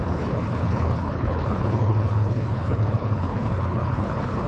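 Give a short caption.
Steady city road traffic: car engines and tyre noise.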